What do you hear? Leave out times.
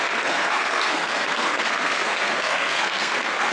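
Large audience applauding, many hands clapping in a steady, unbroken ovation.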